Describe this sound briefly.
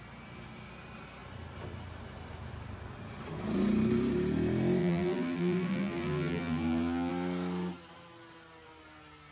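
Carbureted Honda 150's single-cylinder four-stroke engine making a full-throttle dynamometer pull through its stock exhaust.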